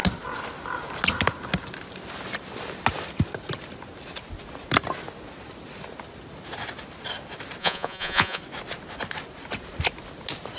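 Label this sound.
birch bark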